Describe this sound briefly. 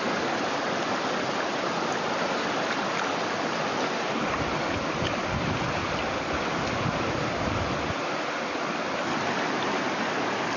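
Running stream water flowing steadily.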